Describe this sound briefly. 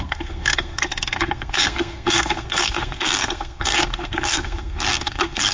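Socket ratchet clicking in short, irregular runs as the small bolts holding the coil cover on an HEI distributor cap are backed out.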